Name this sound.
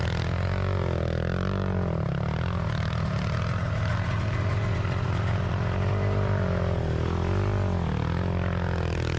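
ATV engine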